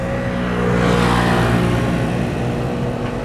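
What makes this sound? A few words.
siren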